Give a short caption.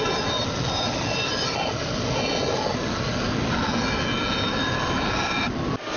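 Bandsaw running steadily, its blade resawing a black walnut board, with the tone of the cut shifting abruptly a few times.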